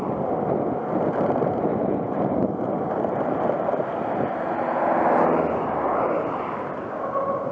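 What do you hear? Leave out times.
Wind rushing over an action camera's microphone on a road bike at speed, mixed with tyre noise on asphalt.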